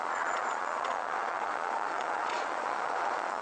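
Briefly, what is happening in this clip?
Distant freight train rolling past: a steady, even noise of wagon wheels on the rails. Small birds chirp over it in short, quick series of high notes.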